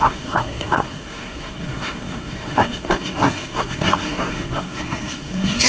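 A stylus scraping the black coating off a scratch-art sheet in a string of short, irregular strokes. The scratches are faint, and the loudest comes near the end.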